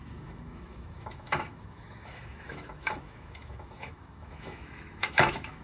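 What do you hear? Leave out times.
Stainless steel mesh strainer shaken and tapped while sifting brown sugar, with light scraping and a string of sharp taps.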